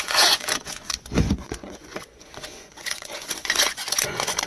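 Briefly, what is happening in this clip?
Foil wrapper of an Upper Deck Chronology hockey card pack being torn open and peeled back by hand.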